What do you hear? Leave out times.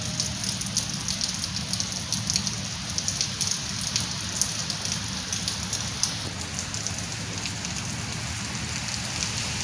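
Wet snow falling with a steady fine pattering.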